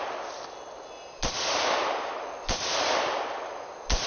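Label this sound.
rifle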